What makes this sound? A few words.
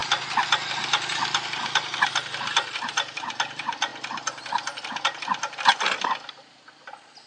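mechanism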